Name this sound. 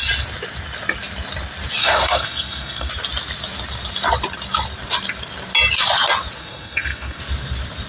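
spatula in wok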